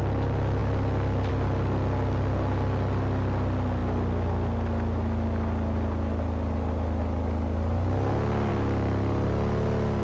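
Airboat engine and propeller running loud and steady, then rising and wavering in pitch about eight seconds in as the throttle is worked.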